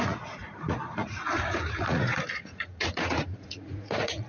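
Skateboard landing from a flip trick on a concrete sidewalk: sharp clacks of the deck and wheels hitting the concrete, repeated a few times as the board tumbles, with the rough rumble of its wheels rolling between them.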